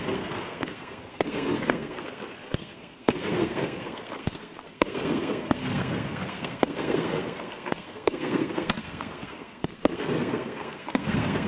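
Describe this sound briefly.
Aerial fireworks going off one after another.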